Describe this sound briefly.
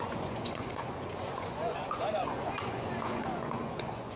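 Pickleball paddles hitting a hard plastic ball again and again, as sharp clicks, both on this court and on neighbouring courts, over the voices of players and spectators talking.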